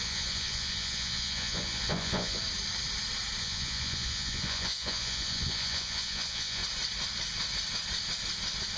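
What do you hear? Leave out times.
Antique steam traction engine hissing steadily as it vents steam, with two jets spurting from beneath its cylinder.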